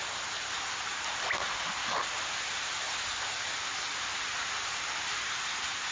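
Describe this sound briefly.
Steady background hiss, even and unchanging.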